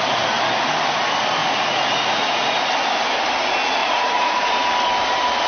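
Ballpark crowd cheering and applauding steadily after a home run, a dense even roar of many voices and claps. A thin held tone, like a single whistle or voice, rises out of the crowd about three and a half seconds in.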